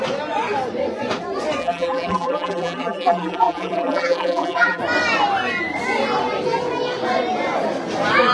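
Overlapping chatter of many voices, children's among them, at a steady level, with a few higher children's calls standing out near the middle and near the end.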